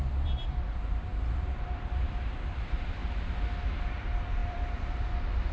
container terminal, Ljubljana - loading, vehicle at work
a specialized vehicle is moving containers from a train to a vans
(Sony PCM D50, DPA4060)